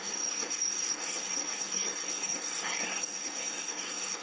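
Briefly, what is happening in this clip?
Metal lathe turning a cast-iron truck brake drum: the cutting tool scrapes the inside of the drum with a steady high-pitched squeal over a grinding noise.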